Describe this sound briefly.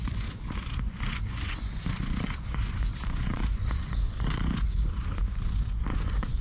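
Domestic cat purring steadily, a close, continuous low rumble, as its chin and cheeks are scratched by hand; the cat is content and enjoying the petting.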